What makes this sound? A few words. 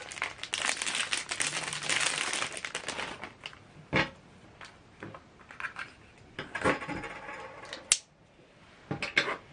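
plastic wrapping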